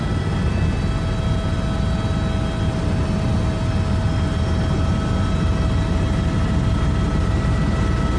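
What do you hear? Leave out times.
Steady drone of a sightseeing aircraft's engine heard from inside the cabin, a loud low rumble with faint steady whining tones above it.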